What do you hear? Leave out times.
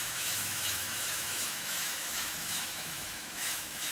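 Ground paste of small onions, garlic, ginger and green chilli sizzling in hot coconut oil in a pan: a steady frying hiss as the paste is sautéed until fragrant.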